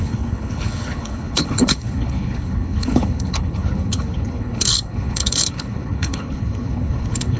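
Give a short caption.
Scattered metallic clinks and scrapes as gloved hands work on a car's front brake caliper and pads.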